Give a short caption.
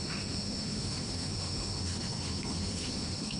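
Steady chorus of crickets, a continuous high trill.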